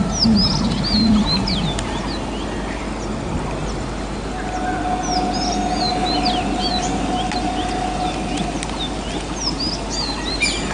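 Small birds chirping repeatedly over a steady low rumble of background noise, with a faint steady hum for a few seconds midway and one sharp click.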